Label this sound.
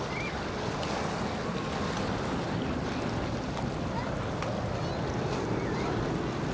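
wind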